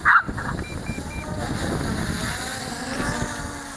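MJX Bugs 3 quadcopter's brushless motors whirring, their pitch drifting up and down as it maneuvers, under heavy wind rumble on the microphone. Three short high beeps come about a second in.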